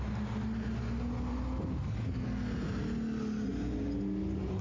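A car engine revving hard close by, holding a high steady note and then climbing in pitch about halfway through.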